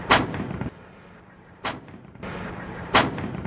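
Three heavy tank-cannon shots about a second and a half apart, each a sharp blast with a short rumbling tail, over a steady low hum. The sound cuts off suddenly just before the end.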